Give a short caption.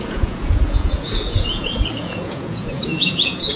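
Small birds chirping over outdoor ambience with low thumps and rumble.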